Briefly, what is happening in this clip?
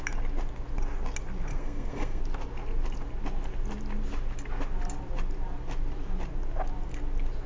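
A person chewing and eating rice and stir-fried cabbage with chopsticks, heard close up: many small sharp clicks and mouth sounds, over a steady low hum.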